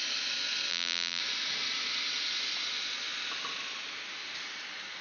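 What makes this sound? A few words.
CNC router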